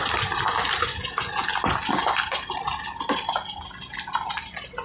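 Irregular crunching and clicking of loose stones under a small sedan's tyres as it rolls away over a gravel track, fading as the car moves off.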